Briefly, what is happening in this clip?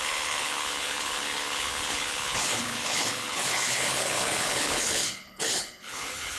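Cordless hammer drill boring into concrete at a railing post's base plate, running steadily at a constant pitch.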